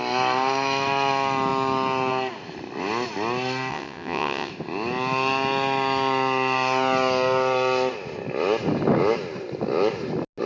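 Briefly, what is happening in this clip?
A radio-controlled model airboat's small engine and caged propeller running.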